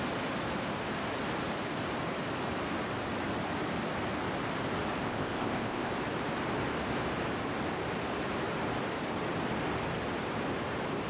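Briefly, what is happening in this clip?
South Boulder Creek's whitewater rushing over and between boulders: a steady, loud rush of water.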